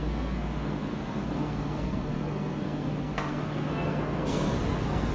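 Tokyo Metro 02 series subway train standing at the platform, its equipment giving a steady low hum. A sharp click about halfway through is followed a second later by a short hiss of air.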